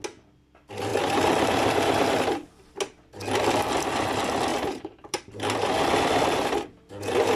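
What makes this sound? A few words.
sewing machine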